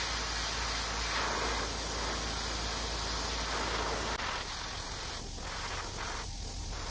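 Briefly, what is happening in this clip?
Airbrush spraying paint.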